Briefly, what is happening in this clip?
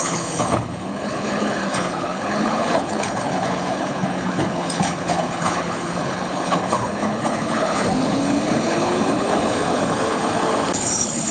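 Peterbilt 320 garbage truck with a Wayne Curbtender body working at the curb. Scattered knocks and bangs come first.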